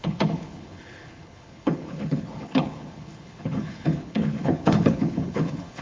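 Clunks, knocks and a few sharp metallic clicks of a power window motor being handled and fitted against the steel window regulator plate inside a car door, with more frequent knocking in the second half.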